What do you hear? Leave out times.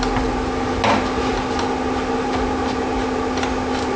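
A few light clicks and taps from a screwdriver and screws handled against a VCR's chassis.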